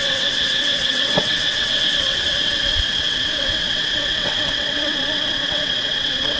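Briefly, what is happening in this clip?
Steady, high-pitched trilling of an insect chorus, with a fast even pulse. Under it runs a fainter wavering low buzz, and there are a few faint ticks from the knife working the comb.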